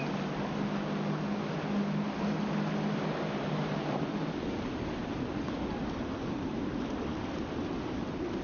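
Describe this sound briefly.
Triple outboard motors running at speed, a steady drone over the rush of surf and water.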